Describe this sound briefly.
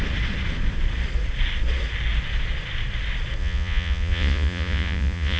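Wind buffeting an action camera's microphone, a steady low rumble. Over it runs the hiss and scrape of edges sliding over groomed, packed snow, swelling in several turns.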